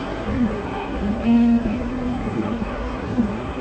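Stepper motors of an iDraw 2.0 pen plotter whining as the carriage drives the pen through its strokes. The low hum jumps between a few pitches every fraction of a second, and it is loudest in a held tone about one and a half seconds in.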